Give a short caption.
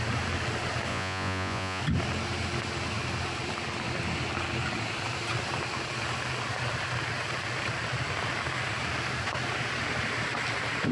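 Steady low rumble and road noise of a car driving.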